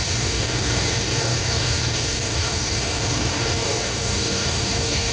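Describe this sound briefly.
Streetcar running along street track, heard from inside the car: a steady low rumble of wheels and running gear.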